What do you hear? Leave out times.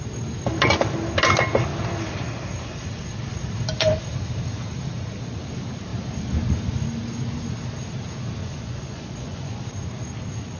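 A few faint, sharp metallic clicks and clinks.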